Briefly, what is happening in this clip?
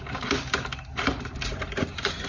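Small plastic clicks and scrapes as fingers work at the wiring-harness connectors and plastic housing of a truck's overhead console, pushing down on the connector latches and pulling to unplug them.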